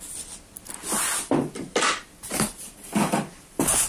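Hands handling a cardboard box insert and a model van: a series of about five short knocks and scrapes, the sharpest near the end.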